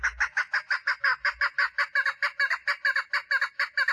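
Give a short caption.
Female chukar partridge calling for a mate.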